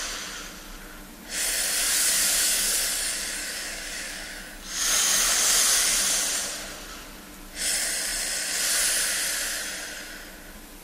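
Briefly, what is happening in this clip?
Singers breathing audibly into close microphones as an extended vocal technique.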